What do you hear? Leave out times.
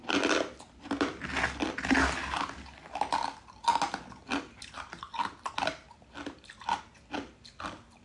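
Thin flakes of ice coated in matcha powder being bitten and chewed close to the microphone.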